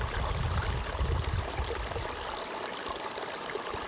Lacs de Vens, France - Following stream downhill (WLD 2014)
Hi-pass filter used in Audacity to reduce wind noise. Recorded with zoom h1 on World Listening Day 2014)
Unnamed Road, Saint-Étienne-de-Tinée, France, 18 July 2014, ~17:00